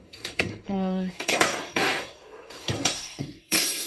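Metal baking tray being handled: a series of knocks and clatters, with a loud metallic scrape near the end.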